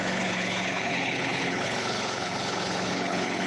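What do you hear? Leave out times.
Briggs & Stratton single-cylinder lawn mower engine catching and running steadily on its first start after six months of storage on last summer's fuel.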